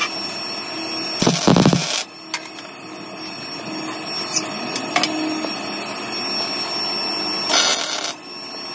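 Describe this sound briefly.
Welding on a steel headlight bar in short runs.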